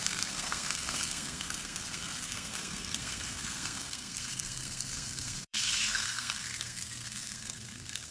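Steak frying with a steady, loud sizzle. It breaks off abruptly for an instant a little past halfway, resumes, then cuts off suddenly near the end.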